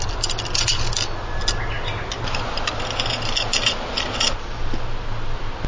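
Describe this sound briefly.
Jointed metal camp-stand poles clinking and clicking as they are unfolded and fitted together.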